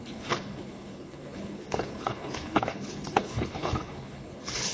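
A plastic packing strap is being handled and threaded through a woven plastic-wire basket. The plastic gives off irregular clicks and crackles, with a short rustling slide near the end.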